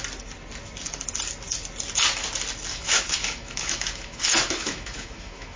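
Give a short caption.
Plastic wrappers of basketball trading card packs being torn open and crinkled by hand.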